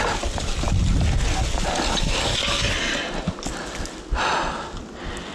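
Cyclocross bike rolling over dry fallen leaves and bumpy dirt singletrack, its tyres crunching and the bike rattling and knocking over bumps. It gets quieter past the middle as the bike slows.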